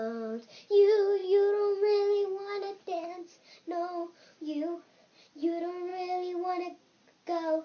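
A young girl singing solo with no accompaniment, holding long notes with a slight waver between short phrases.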